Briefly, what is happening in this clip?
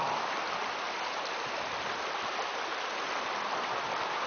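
Shallow torrent running fast over stones and gravel: a steady rush of flowing water, with a few brief knocks late on.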